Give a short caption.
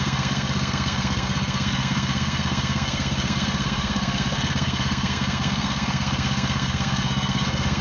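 Small gasoline engine of a portable bandsaw mill running steadily at an even speed, with no revving or load changes.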